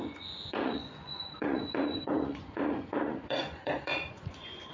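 A meat cleaver chopping chicken on a chopping block: about ten sharp blows at an uneven pace, stopping about four seconds in.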